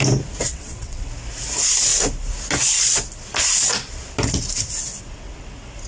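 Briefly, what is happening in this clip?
Irregular clicks and short scratchy scrapes of a hand tool worked along the edge of a phone's frame, scraping away what is left of the old screen.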